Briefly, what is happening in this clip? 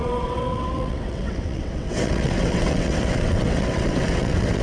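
Standard Fireworks 'Franky Stein' firework fountain burning with a steady rushing hiss of sparks.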